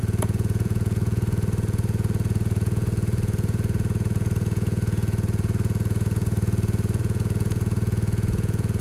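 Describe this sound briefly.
1975 Case 224 garden tractor's engine running steadily at a constant speed, driving the hydraulic pump of a homemade log splitter. A few faint sharp clicks sound over it.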